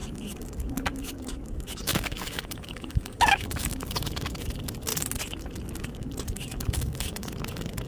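Close-miked eating sounds: chewing and crunching of crisp chaat (sev and puri), with wet mouth clicks throughout and a short, louder mouth sound about three seconds in.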